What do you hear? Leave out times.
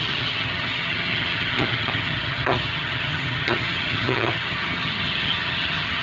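Beefsteak sauce with onions bubbling and sizzling steadily in a frying pan as it reduces, with a steady low hum underneath.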